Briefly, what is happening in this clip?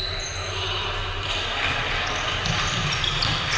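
Basketball game on a hardwood court: the ball bouncing, with many short high sneaker squeaks and players' voices echoing in a large gym.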